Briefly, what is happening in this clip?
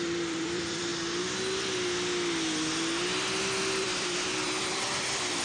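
Engine of a pulling tractor or truck under full power during a pull.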